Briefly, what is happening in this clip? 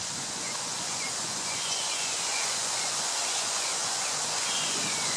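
Outdoor ambience: a steady hiss of wind in foliage, with small birds chirping faintly.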